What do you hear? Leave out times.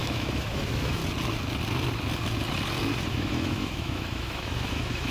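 ATV engine running steadily at an even speed, with no sharp revving.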